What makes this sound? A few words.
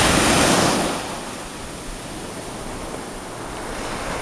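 ocean waves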